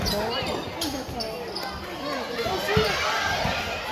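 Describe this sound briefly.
A basketball bouncing on a hardwood gym court among players' and spectators' voices.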